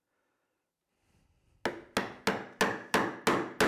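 A wood chisel struck on its handle about three times a second, chopping a mortise in a softwood 2x4. The blows start about two seconds in, seven of them in a steady run, each one sharp and short.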